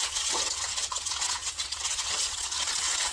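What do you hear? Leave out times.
Sheet of paper crinkling and rustling as it is folded and pressed around a sandwich, with a dense run of small crackles.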